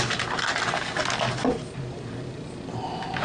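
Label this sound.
plastic parts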